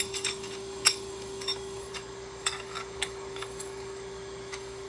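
Light, irregular metallic clicks and taps of a wrench working the clamp bolts on a milling machine's overarm bracket, over a steady low hum.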